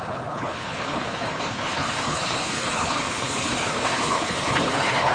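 Radio-controlled model airplane's motor and propeller whining as the plane flies in and passes overhead. It grows louder throughout, and the whine drops in pitch near the end as the plane goes by.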